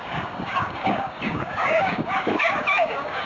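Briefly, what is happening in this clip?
Dogs barking and yipping in quick, excited bursts over and over, mixed with people's voices.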